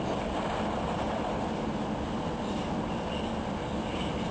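LIRR M7 electric train running away down the track, its wheel and running noise a steady rumble that slowly fades.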